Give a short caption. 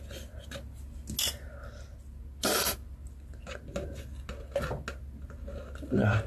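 Handling of a clear plastic jar with long metal tweezers: the tweezers click and scrape against the jar as something is worked loose inside. There are a few scattered clicks and scrapes.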